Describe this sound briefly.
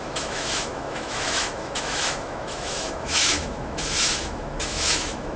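IKEA PEPPRIG broom's stiff bristles sweeping across a tiled floor.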